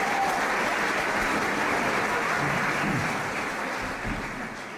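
Audience applauding, a steady clapping that begins to fade near the end.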